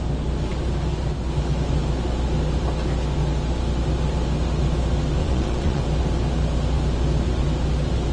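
Steady low mechanical hum with a constant droning pitch.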